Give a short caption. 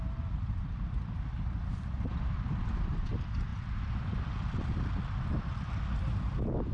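Wind rumbling steadily on the microphone, with scattered sharp knocks and clinks from a pair of heavy horses standing in harness at a plough.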